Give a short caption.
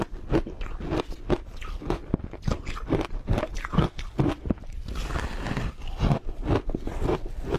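Close-miked biting and chewing of hard frozen ice chunks.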